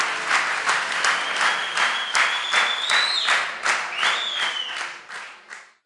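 Concert audience clapping in an even rhythm, about four claps a second, with a high tone gliding over it twice; the clapping fades out near the end. Right at the end a bamboo flute starts a held note.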